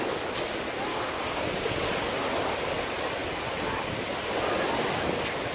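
Small ocean waves breaking and washing up a sandy shore, a steady rush that swells near the start and again about five seconds in, with some wind on the microphone.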